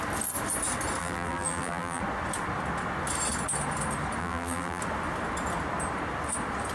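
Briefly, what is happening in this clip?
Steel snow chains clinking and jangling as they are worked around a truck's drive-wheel tyre.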